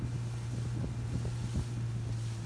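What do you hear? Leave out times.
Small motorboat's engine running steadily at cruising speed, with wind buffeting the microphone and water splashing against the hull.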